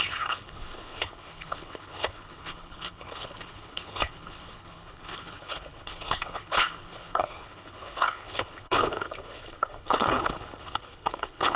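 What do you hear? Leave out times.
Kitchen knife chopping carrots on a thick wooden chopping board: sharp, irregular knocks of the blade on the wood.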